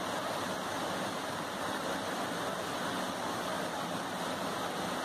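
Floodwater rushing over a submerged road bridge and pouring off its side, a steady rushing noise.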